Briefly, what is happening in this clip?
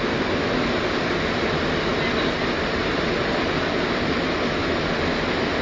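Rubber-tyred MR-73 Montreal Metro train running at speed through a tunnel, heard from inside the car: a steady, unchanging rumble.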